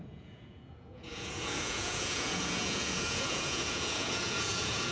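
A steady hiss that comes on suddenly about a second in and keeps going without change.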